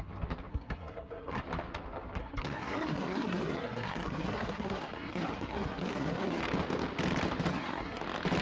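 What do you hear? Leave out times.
Large aerial fireworks display: many shells bursting and crackling in rapid, overlapping succession.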